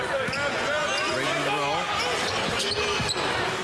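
Court sound from an indoor basketball game: the ball bouncing on the hardwood, with short high squeaks and chirps scattered through, and a few sharp clicks about three seconds in.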